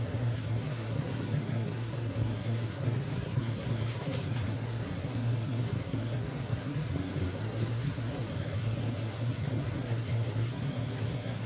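A steady low mechanical hum, like a motor or fan running, with a few faint clicks over it.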